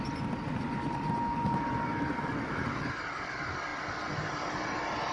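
00 gauge model freight train of 42 ft container flats running past at speed, a steady mechanical running sound with wavering high wheel squeal in the second half and a short high tone near the end.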